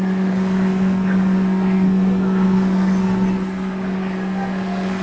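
Cruise boat's engine running with a steady hum, over a constant hiss.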